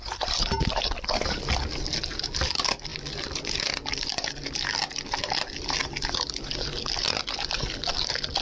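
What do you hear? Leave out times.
German Shepherd chewing and biting into a roast meat carcass, close-miked: a dense, continuous run of wet chewing, crunching and tearing.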